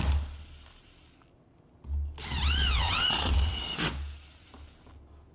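Cordless drill drivers driving wood screws into a softwood board: a motor whine that dips and rises in pitch as each screw bites. One screw finishes just after the start, and another is driven from about two to four seconds in.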